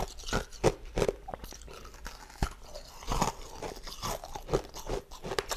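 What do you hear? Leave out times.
Hard ice being bitten and chewed close to the microphone: a dense run of sharp crunches and crackles.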